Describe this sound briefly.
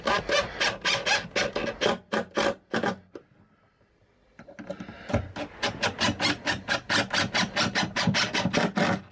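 Cordless impact driver driving screws into timber.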